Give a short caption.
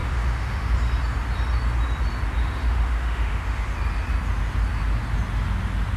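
Woodland ambience.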